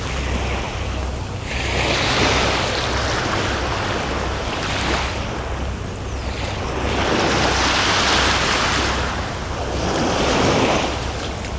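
Small waves washing up onto a sandy beach, the surf swelling and fading every few seconds, with wind rumbling on the microphone.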